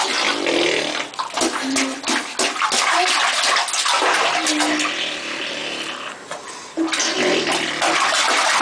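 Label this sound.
bath water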